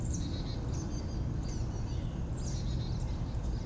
Soundscapes > Urban
Early morning along the Intracoastal Waterway. Distant bridge and neighborhood traffic. Birdsong, crickets. 6AM